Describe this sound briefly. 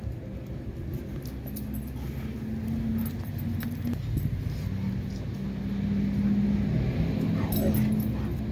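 Dogs playing at close range.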